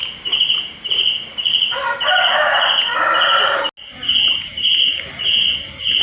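Insects chirping in a steady pulsing rhythm, just under two chirps a second. A chicken calls for about two seconds, starting about one and a half seconds in. The sound drops out for a moment near the end of that call.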